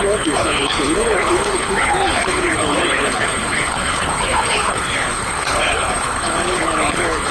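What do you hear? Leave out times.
Voices of players chatting on and around the softball field, too indistinct to make out, with a few sharp knocks and clicks later on.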